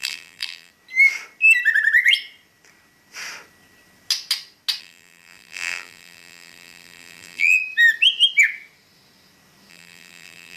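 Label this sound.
songbird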